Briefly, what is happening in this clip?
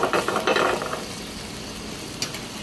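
Apple cubes sizzling gently in a nonstick frying pan over a gas flame, with a spoon scraping and clinking against the pan in several short bunches.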